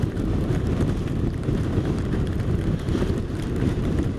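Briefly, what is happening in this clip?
A BMW RT touring motorcycle at steady road speed: constant wind rush with rough low buffeting, mixed with the engine's drone.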